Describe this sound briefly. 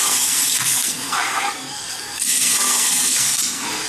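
Automatic screw-fastening machine at work.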